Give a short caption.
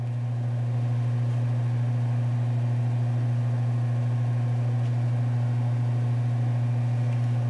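A loud, steady low electrical hum runs throughout.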